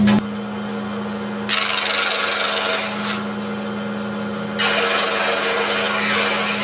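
DeWalt scroll saw running with a steady hum, its reciprocating blade cutting into a wooden board twice, about two seconds in and again about five seconds in, each cut a rasping stretch of a second or two. These are relief cuts, sawn from the board's edge in toward the curve.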